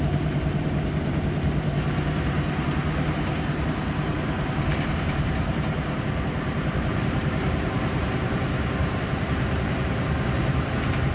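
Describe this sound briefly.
Mercedes-Benz Citaro facelift (O530) city bus under way, heard from inside the passenger cabin: a steady engine drone with road and tyre noise.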